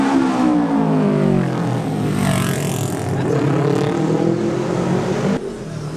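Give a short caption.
Road-racing motorcycles passing at full speed one after another, each engine's note dropping in pitch as it goes by.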